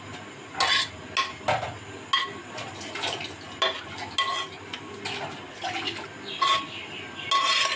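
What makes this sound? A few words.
spoon and pot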